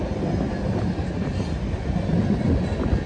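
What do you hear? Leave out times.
Freight cars of a Canadian National manifest train rolling past on the rails: a steady rumble of steel wheels, with rapid clicks as the wheels pass over the rail joints.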